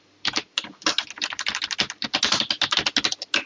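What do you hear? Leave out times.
Typing on a computer keyboard: quick, irregular keystrokes in short runs with brief pauses.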